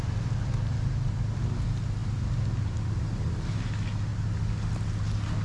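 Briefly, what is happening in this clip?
Pickup truck's engine running steadily as it reverses a boat trailer down a launch ramp: a constant low drone.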